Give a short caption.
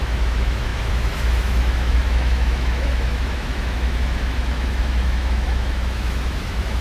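Freight train cars rolling past on the rails, a steady rumbling noise without distinct wheel clicks.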